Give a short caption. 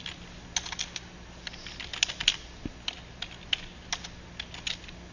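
Typing on a computer keyboard: irregular keystroke clicks in short runs with pauses between them.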